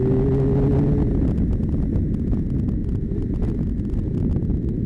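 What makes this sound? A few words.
quad engine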